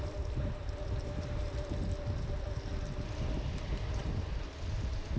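Wind rushing over the microphone of a camera on a moving bicycle, a loud low rumble, with a steady hum running underneath.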